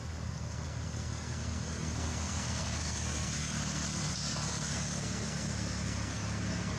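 Steady low drone of a motor, growing slowly louder, over a constant hiss.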